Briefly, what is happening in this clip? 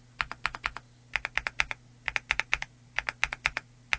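Typing on a CIY GAS67 mechanical keyboard with Outemu Lanny switches and Keytok KDA-profile PBT keycaps, its case dampened with Tempest, PET and PE foam. Runs of fast keystrokes are broken by short pauses.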